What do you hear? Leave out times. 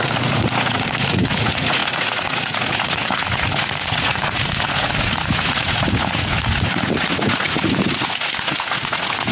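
Grass and brush fire burning, a dense, steady crackling with many sharp pops.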